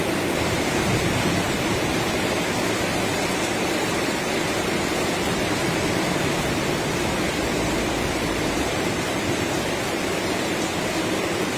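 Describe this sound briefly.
Heavy rain falling steadily, an even unbroken hiss of rain on the porch's corrugated metal roof.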